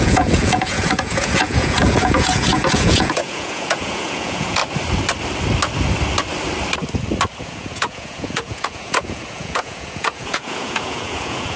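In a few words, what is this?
machete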